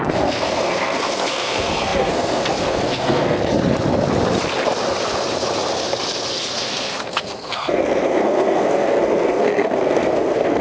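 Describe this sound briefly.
Urethane longboard wheels rolling fast over rough pavement.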